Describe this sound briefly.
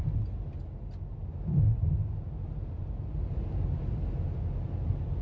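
Steady low rumble of road and engine noise heard from inside a car cabin at highway speed.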